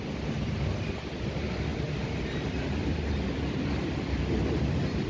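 Old Toshiba-built Cairo Metro Line 1 train running along the track, a steady rumble heard from inside the carriage with its windows open.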